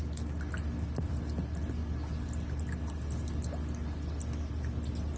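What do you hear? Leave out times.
Water from a small birdbath fountain trickling and dripping into the basin over a steady low hum, with light splashes from a bathing magpie.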